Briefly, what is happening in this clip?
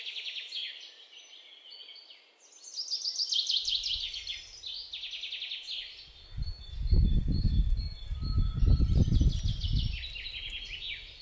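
Songbirds singing throughout in repeated bursts of chirps and trills, with a thin steady high trill between the bursts.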